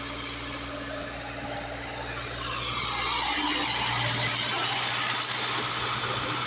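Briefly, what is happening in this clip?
Diesel engine of a Hyundai excavator running at a steady pitch while it digs.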